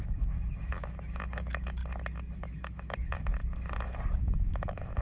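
Conventional saltwater fishing reel being worked by hand, giving a rapid, uneven run of sharp clicks over a steady low rumble.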